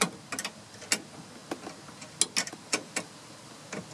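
Wrench working the 13 mm bolts that hold the steering shaft to the firewall: a string of irregular, sharp clicks and clinks, about a dozen over the few seconds.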